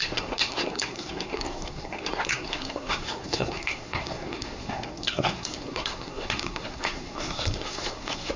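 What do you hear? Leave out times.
Close-miked chewing of hand-fed mouthfuls of rice and curried chicken, with many sharp wet smacks and mouth clicks, and a faint steady hum underneath.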